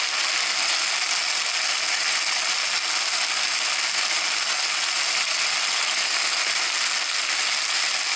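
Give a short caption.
Chunks of eggplant, potato and okra sizzling steadily in oil in a nonstick frying pan.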